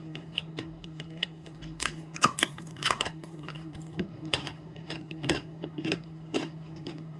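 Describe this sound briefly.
Crunching and chewing of a piece of dry edible pink Uzbek clay, with an irregular run of sharp, crisp crunches close to the microphone.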